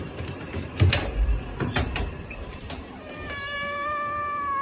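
A door being opened by its knob, with a few knocks and clatters, then a cat giving one long, steady meow at close range, which rises a little at the very end.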